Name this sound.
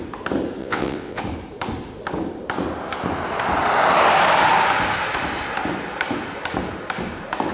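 tapping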